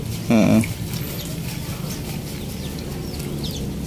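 Small birds chirping repeatedly, with one short, loud voice-like call about half a second in.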